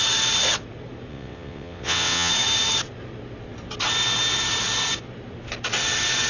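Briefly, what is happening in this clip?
A cordless power tool runs out 10 mm valve cover bolts one after another.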